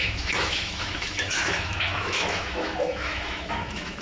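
Curry simmering in a steel kadai, sizzling and bubbling as fried small fish are added, with a few light clinks of a steel plate and spatula against the pan.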